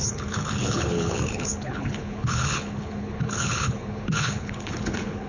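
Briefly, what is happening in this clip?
Paper and card being handled and pressed down.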